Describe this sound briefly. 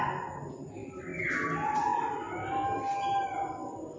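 Pied butcherbird singing.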